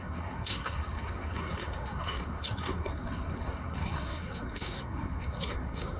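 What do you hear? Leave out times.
Close-up mouth sounds of chewing a bite of Thai cucumber salad (tam taeng): soft wet smacks and scattered short clicks.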